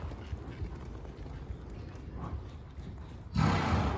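A horse walking on sand arena footing, with faint hoofbeats. Near the end there is one short, loud rush of breath: the horse blowing out through its nostrils.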